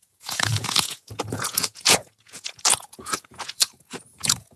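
Bites into an ear of corn on the cob and crunchy chewing, close to the microphone: an irregular run of sharp crunches and mouth clicks.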